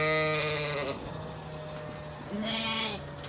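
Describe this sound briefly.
Zwartbles sheep bleating again and again, about five calls, some low and some high-pitched, overlapping.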